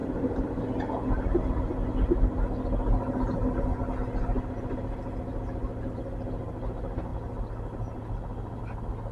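Diesel engines of a Great Western Railway diesel multiple unit running steadily as the train pulls away, a low drone with a few steady tones that grows fainter through the second half.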